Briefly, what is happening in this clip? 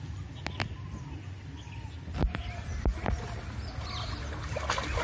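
Muddy pond water sloshing and splashing as a wild Asian elephant moves and works its trunk in it.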